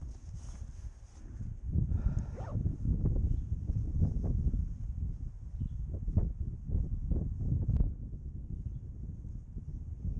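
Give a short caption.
Wind buffeting the helmet-mounted camera microphone in irregular gusts that swell and fade, with a faint steady high hiss behind it.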